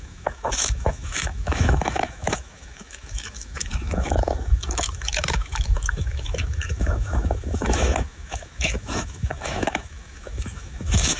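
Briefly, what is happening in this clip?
Dog gnawing and chewing on something held between its front paws in the snow: irregular crunches and small clicks of teeth.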